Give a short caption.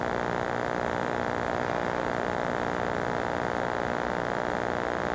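Steady hiss and electrical hum with no other events: the signal noise of a wireless security camera feed recorded onto VHS.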